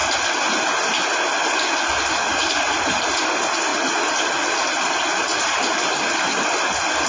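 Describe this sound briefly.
Steady rain with running stream water, an even, unbroken hiss of water with scattered sharper drop ticks.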